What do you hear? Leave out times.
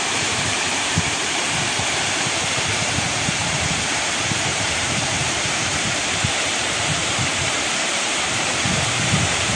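Waterfall pouring into a rock pool: a steady, even rush of falling water.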